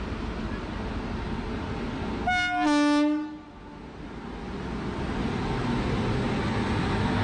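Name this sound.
train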